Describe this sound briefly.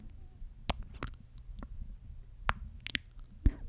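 Close-up kissing sounds of lips smooching directly against a microphone grille: about half a dozen sharp smacks at irregular gaps, over a low rumble.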